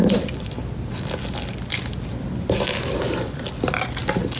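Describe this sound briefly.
Wet sourdough dough, after its autolyse, being squeezed and folded by hand in a stainless steel bowl: faint, irregular sticky squelching and tearing.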